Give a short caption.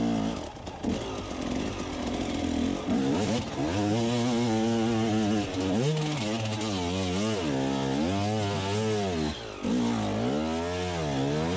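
Enduro dirt bike engine revving up and down over and over as the throttle is opened and closed.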